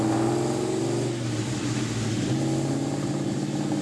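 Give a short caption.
Cammed 4.6-litre V8 of a 2001 Ford Mustang GT with a Magnaflow exhaust, running on a chassis dyno.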